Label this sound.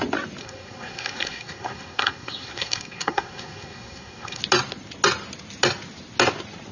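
knocks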